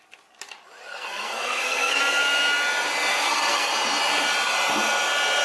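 Electric heat gun switched on: a click, then its fan motor spins up in a rising whine about half a second in and runs steadily with a rush of hot air, shrinking a band of heat-shrink tubing onto a speaker cable.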